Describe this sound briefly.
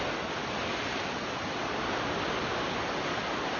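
A steady wash of ocean surf on the shore, mixed with wind.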